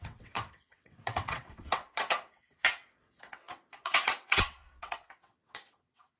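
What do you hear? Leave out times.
FN SCAR-16S rifle being reassembled by hand: an irregular run of sharp clicks, clacks and knocks of polymer and metal parts snapping and sliding together.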